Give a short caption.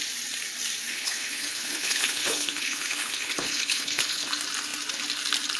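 Strips of bacon frying in a nonstick skillet: a steady sizzle with scattered crackles and pops of fat, over a faint steady hum.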